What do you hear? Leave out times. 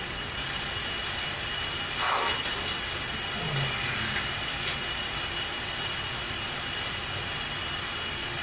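Kimchi fried rice sizzling in a frying pan on a portable gas burner, a steady hiss. A few brief knocks of a spoon in the pan as rice is added and stirred.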